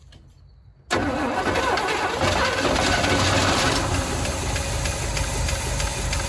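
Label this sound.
truck engine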